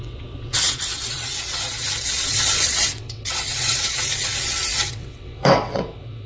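Aerosol olive oil cooking spray sprayed into a nonstick skillet in two long hissing bursts, followed by one sharp knock about five and a half seconds in.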